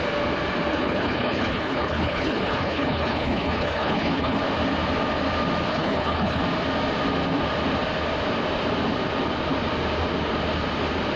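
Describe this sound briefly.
Vintage Moscow metro car running at speed through a tunnel, heard from inside the car: a steady rumble of wheels on rails with a whine that slowly falls in pitch.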